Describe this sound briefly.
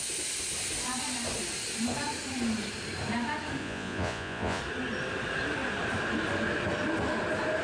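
E353 series electric train moving slowly along the platform, its wheel and rail noise growing steadily louder.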